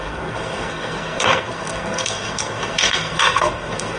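Hard black trivets knocking against each other and against a bamboo dish rack as they are taken up and set into its slots: a few sharp clacks, one about one and a half seconds in and a small cluster around three seconds.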